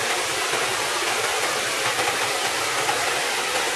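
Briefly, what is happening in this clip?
Steady rushing of a small forest stream spilling over rocks in a low cascade.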